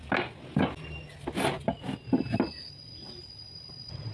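Wooden boards and cut pieces being handled and set down on a wooden workbench: about six sharp wood-on-wood knocks in the first three seconds, the loudest about a third of a second in and near the end of that run.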